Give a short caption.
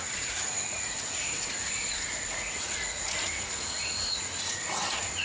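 Outdoor forest ambience: a steady high-pitched insect drone.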